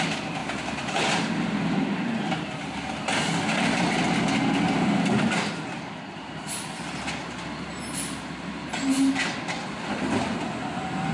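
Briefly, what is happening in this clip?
Automated side-loader garbage truck working its lift arm.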